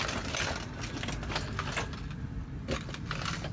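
Footsteps crunching over charred debris and rubble on a fire-gutted floor: a few uneven bursts of crackling and clicking.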